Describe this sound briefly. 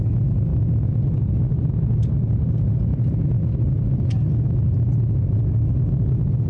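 Airliner cabin noise in flight: a loud, steady, low drone from the engines and airflow, with a few faint ticks.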